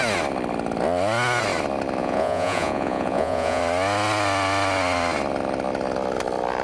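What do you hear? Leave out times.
Gas chainsaw cutting through a rigged tree limb behind its face notch.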